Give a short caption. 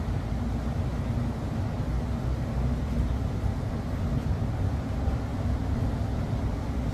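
City bus driving along a street, heard from inside: a steady low rumble of the running gear and road with a constant low hum.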